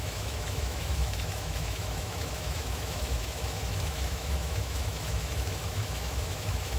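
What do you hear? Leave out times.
Small waterfall splashing down a rock face into a shallow rocky stream: a steady rush of falling water with a deep rumble underneath.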